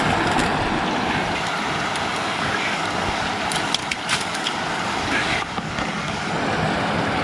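Floodwater rushing over a small dam and down a creek's rapids: a loud, steady roar of water. A few short clicks come about four seconds in.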